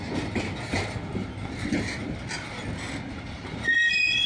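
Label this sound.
freight train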